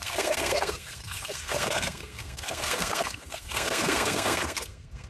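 Shallow muddy water splashing and sloshing in about four surges.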